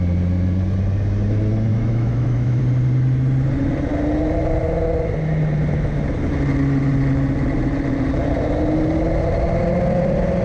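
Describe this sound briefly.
Motorcycle engine climbing a winding road, its pitch repeatedly rising under acceleration and falling as the throttle eases for bends.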